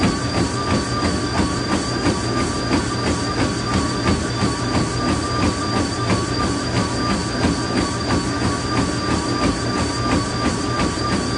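Treadmill running at a fast pace: a steady motor whine under the regular thud of running footfalls on the belt, about three a second.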